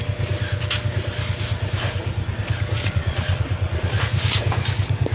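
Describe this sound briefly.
Potter's wheel spinning with a steady low rumble that pulses rapidly and evenly, with scattered light clicks and taps from hands working a clay pot on it.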